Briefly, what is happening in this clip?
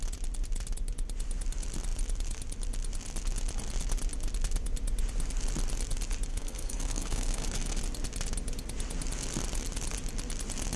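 Loud sound-design noise: a rapid, dense crackling clatter over a heavy low rumble.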